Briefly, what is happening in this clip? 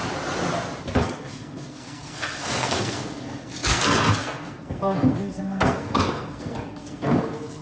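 Items being cleared out of a refrigerator's freezer: plastic packs and bags rustling and crinkling as they are handled and dropped into a plastic-lined trash can, with several sharp knocks of things against the shelves and bin.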